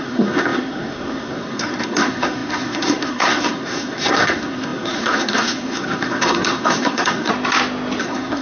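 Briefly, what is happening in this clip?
Scattered clicks and taps of plastic laptop parts and tools being handled.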